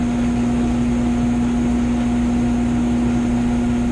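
Smeg speed oven running in combined microwave and grill mode at 600 watts: a steady low hum over the whoosh of its fan.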